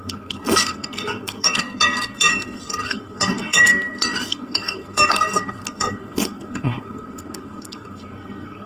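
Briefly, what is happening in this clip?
Metal fork clinking and scraping on a plate while fried noodles are eaten, with slurping and chewing of the noodles.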